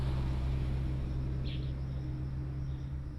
員山鄉中華村, Yilan County - Small village
In a small temple square, Traffic Sound
Sony PCM D50+ Soundman OKM II
Yilan County, Taiwan, 25 July 2014, ~14:00